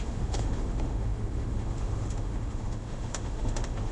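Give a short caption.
Road noise inside a vehicle driving on a gravel road.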